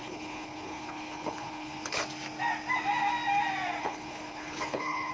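A rooster crows once in the background, starting about two and a half seconds in and lasting about a second and a half. Small sharp clicks come from a flat ribbon cable being worked into a DVD player's laser pickup connector, the loudest about two seconds in and just before the end, over a steady low hum.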